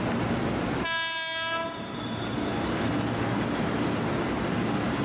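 JR 205-5000 series electric commuter train sounds its horn once, a short blast of about a second, about a second in. The steady noise of the train running on the rails continues throughout.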